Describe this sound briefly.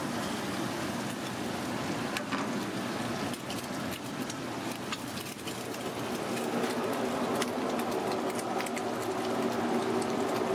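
Butter and eggs frying in a skillet on a gas range: a steady crackling sizzle with scattered sharper pops.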